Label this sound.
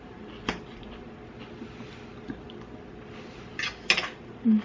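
fork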